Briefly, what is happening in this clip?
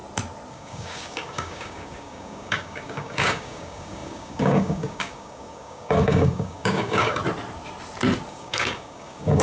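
Plastic K'nex rods and connectors clicking and snapping together as the pieces are pushed into place by hand, in irregular clicks and knocks, some with a dull thud.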